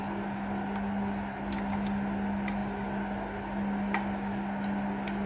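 A few light, irregular metal clicks from fingers handling and fitting the feed dog of an overlock machine, the loudest about four seconds in, over a steady low hum.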